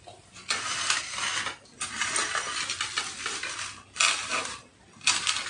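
Hands moving food on ceramic dinner plates: faint scratchy rustling and light scraping as fingers shift fried vegetable slices and rice, in several spells of a second or two.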